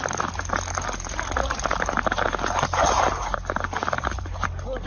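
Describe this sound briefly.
Running footsteps and the thumping jostle of a body-worn camera during a police foot chase.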